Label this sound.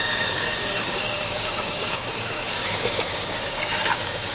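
RC truck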